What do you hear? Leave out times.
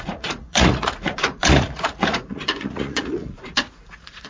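Driver door of a 1973 GMC pickup being worked.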